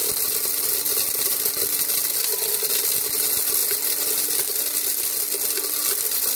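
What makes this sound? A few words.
coffee grinder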